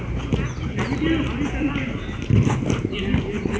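Indistinct voices of players on a sports field, with scattered footfalls and knocks and one sharp thump about two and a half seconds in.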